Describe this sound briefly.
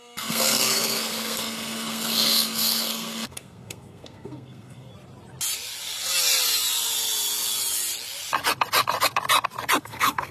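An electric table saw running with a steady hum and the rasp of its blade cutting through willow, in two passes with a short break between.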